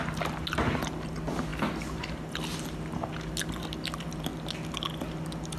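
A fork set down with a clink in a small bowl, followed by faint chewing with small, scattered mouth clicks.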